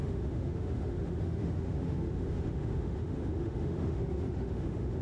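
Steady low rumble of an airliner's cabin in flight: engine and airflow noise heard from inside the cabin.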